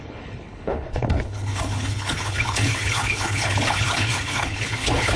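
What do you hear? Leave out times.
Whisk stirring a milk mixture in a pot.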